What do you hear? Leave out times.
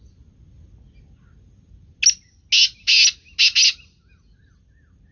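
Black francolin calling: four bursts of four or five quick, loud notes each.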